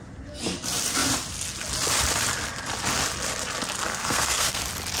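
Crinkling, rustling handling noise of leather shoes and their paper stuffing being moved about, swelling about two seconds in and again near four and a half seconds.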